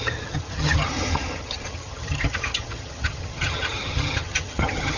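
Scattered light clicks and taps as a portable CD player's circuit board is handled and fitted against its plastic housing, with a sharper click near the end, over a steady low hum.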